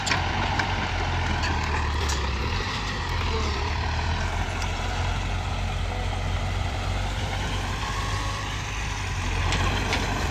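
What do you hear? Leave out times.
Komatsu D20A small crawler bulldozer's diesel engine running steadily under load as it pushes a pile of broken rock, with clanking from the steel tracks and rocks knocking sharply now and then.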